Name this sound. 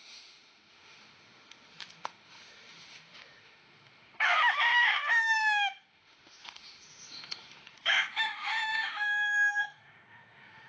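rooster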